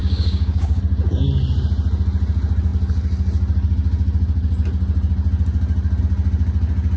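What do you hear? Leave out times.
Four-wheeler (ATV) engine running at a steady low speed with the snow plow attached.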